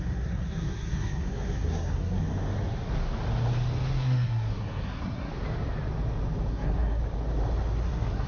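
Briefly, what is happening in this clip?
Car engine running as the car drives along, with steady wind buffeting on the microphone and road rumble.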